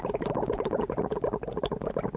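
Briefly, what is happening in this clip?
Water boiling: continuous dense bubbling full of small pops, swelling and easing in loudness.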